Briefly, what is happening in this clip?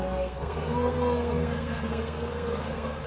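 Tracked hydraulic excavator's diesel engine running under load as it digs soil, a steady low drone with a whine that wavers up and down in pitch as the arm works.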